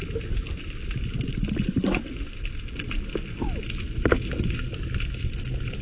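Water sloshing and gurgling close to the microphone, with scattered small clicks and knocks.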